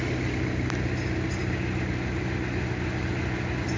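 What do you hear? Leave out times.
Steady low hum of an idling engine.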